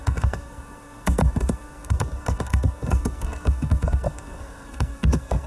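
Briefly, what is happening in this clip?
Typing on a Lenovo Yoga 510 laptop keyboard, heard through the laptop's own microphone: irregular runs of key clicks with short pauses between words. Underneath is a faint steady hum from the laptop's cooling fan.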